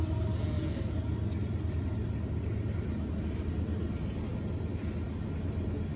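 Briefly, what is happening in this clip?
Freight rock train passing.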